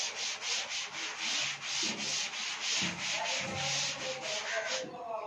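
Chalk scratching on a chalkboard as a formula is written: a quick run of short strokes, about three a second, stopping about five seconds in.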